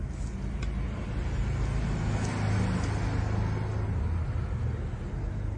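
Low rumbling background noise with a hiss above it, swelling about halfway through and easing off again.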